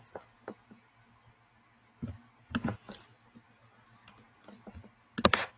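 Scattered clicks and taps on a Chromebook's keys and touchpad as a web page is scrolled, with a louder cluster of clicks near the end.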